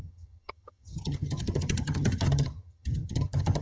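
Computer keyboard being typed on in fast runs of keystrokes: one long run starting about a second in, a short pause, then a second shorter run.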